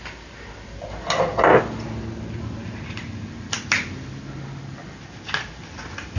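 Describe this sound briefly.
Paper being handled and folded by hand: soft rustles and light clicks.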